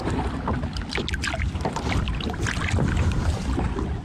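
Water splashing and lapping against the side of a small boat as a hand-lined fish thrashes at the surface and is grabbed by hand, with scattered short splashes over a steady low rumble.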